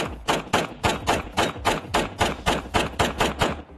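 Glock 19 Gen 4 9mm pistol fired as fast as the trigger resets: a rapid string of about fifteen shots at roughly four a second, emptying the magazine in about four seconds.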